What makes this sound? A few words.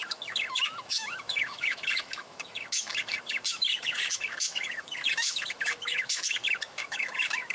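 budgerigar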